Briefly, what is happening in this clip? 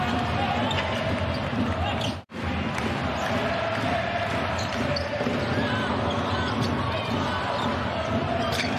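Basketball game sound in an arena hall: a ball bouncing on the hardwood court with sharp impacts, over steady crowd noise and voices.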